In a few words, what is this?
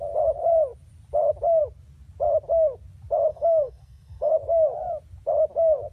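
dove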